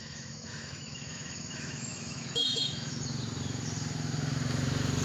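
Rural outdoor ambience with a steady insect hum. A short, high chirp comes about two and a half seconds in. A low engine drone, likely a passing motor vehicle, grows steadily louder toward the end.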